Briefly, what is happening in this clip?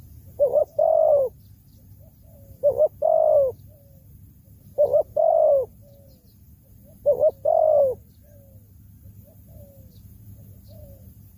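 Spotted dove cooing.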